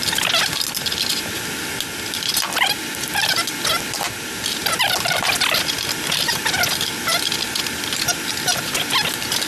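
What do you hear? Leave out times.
Hand-held aviation snips cutting thin sheet metal: a string of irregular crisp snips and crunches as the blades bite through the sheet, broken by short pauses.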